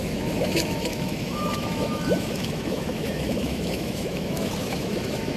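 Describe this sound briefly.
Steady rush of churning river water flowing out below a weir's gates, with scattered light clicks.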